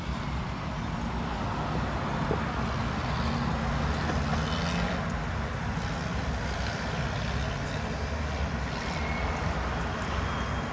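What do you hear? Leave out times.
Street traffic: car engines running and tyre noise, fairly steady throughout.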